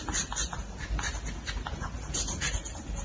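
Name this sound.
scraping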